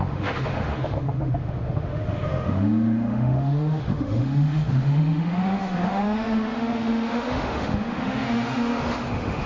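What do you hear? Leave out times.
Rally car engine driven hard through the gears, its pitch climbing with each gear and dropping at every shift, over and over.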